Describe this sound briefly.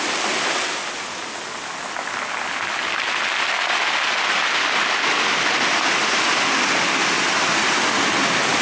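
Ocean surf washing in and foaming over rocks and pebbles.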